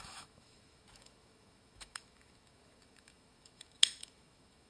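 Clicks from handling a spring-loaded blood-glucose lancing device: a brief rustle, a few light clicks, then one sharp, loud click about four seconds in.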